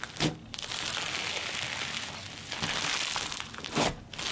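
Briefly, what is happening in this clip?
Pink snow fizz slime, packed with plastic snow pieces, being squeezed and stretched by hand: crunching and sizzling crackles in several bouts with short pauses between.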